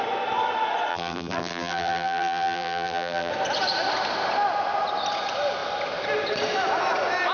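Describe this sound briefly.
A basketball being dribbled on a hardwood court, with sneakers squeaking and players' voices.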